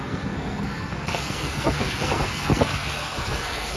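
Low rumble of wind on the microphone over outdoor street background noise, with a few short knocks about halfway through.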